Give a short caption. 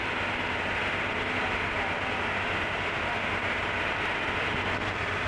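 Pneumatic rivet gun hammering a rivet into a steel building column.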